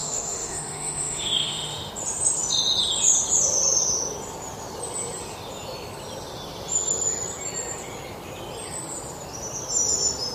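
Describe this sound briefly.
Birds chirping and calling, with several fast rattling trills, over a steady outdoor background hiss.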